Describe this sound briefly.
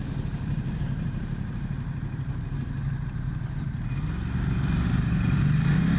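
Ducati XDiavel S's 90-degree L-twin engine idling steadily.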